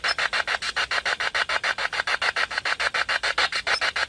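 Handheld ghost-hunting spirit box sweeping rapidly through radio frequencies: a steady chopping of static at about ten bursts a second.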